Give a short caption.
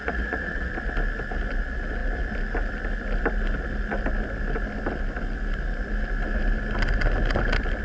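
Engine and running noise of an off-road vehicle driving slowly along a rutted dirt track: a steady rumble with a constant whine over it, broken by occasional knocks as it goes over bumps.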